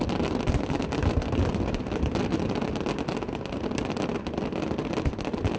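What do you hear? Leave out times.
Fireworks display: aerial shells bursting in a dense barrage of rapid, overlapping bangs and crackles.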